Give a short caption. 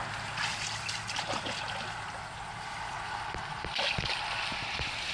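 Shallow muddy water sloshing as hands work through it, with a few short splashes and sharp knocks over a steady outdoor hiss.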